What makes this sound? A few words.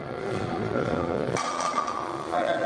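barbell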